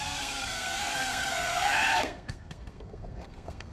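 FPV quadcopter's brushless motors and propellers whining, the pitch wavering slightly with the throttle. About two seconds in it rises briefly, then cuts off and winds down within a fraction of a second, as the motors stop or the quad is disarmed. Faint clicks follow.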